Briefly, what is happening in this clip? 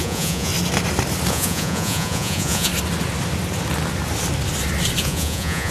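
Hands crumbling and rubbing chunks of dry grey cement, with gritty crackling and dust trickling, over a steady low hum.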